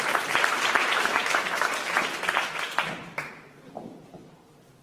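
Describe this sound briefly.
Audience applauding.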